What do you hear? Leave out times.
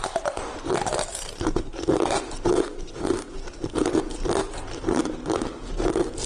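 Close-up crunching and chewing as crunchy sugar-coated candy is bitten and eaten, a dense stream of sharp crackly bites.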